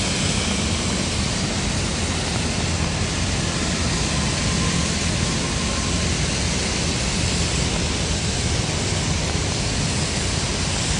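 Rain and city traffic ambience: a steady, even hiss over a constant low rumble.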